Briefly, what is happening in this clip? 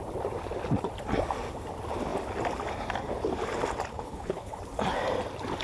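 Irregular swishing and splashing of someone moving through marsh reeds and shallow water, with some wind on the microphone.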